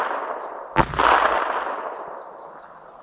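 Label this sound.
pistol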